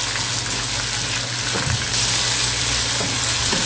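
Sliced onion and chopped tomato sizzling in hot oil in a nonstick pan, stirred with a wooden spatula, with a few soft scrapes against the pan. A steady low hum runs underneath, and the sizzle gets a little louder about halfway through.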